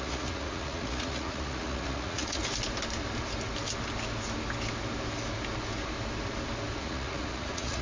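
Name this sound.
masking tape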